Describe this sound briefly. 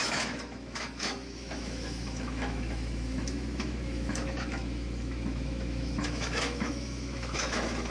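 Hitachi Zaxis 110 excavator's diesel engine running steadily as it works the boom and bucket, with frequent sharp clanks and knocks from the working machine as the bucket digs and sets down mud.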